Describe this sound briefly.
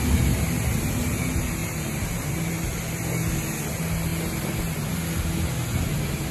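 Pressure washer jet spraying onto the steel floor of a pickup bed: a steady hiss of high-pressure water with a faint low hum underneath.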